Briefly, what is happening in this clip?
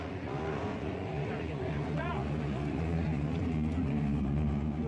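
Car engines running loud and close, with crowd voices around them.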